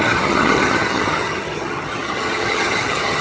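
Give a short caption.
Oxy-fuel cutting torch hissing steadily while cutting into a steel forklift fork.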